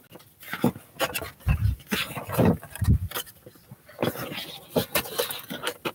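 Large sheets of drawing paper being handled and turned over, with intermittent rustling and sliding and a few soft knocks.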